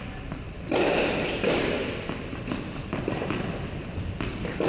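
A few sharp tennis ball impacts echoing in an indoor tennis hall. The sharpest comes about a second in and another near the end, with lighter ticks between.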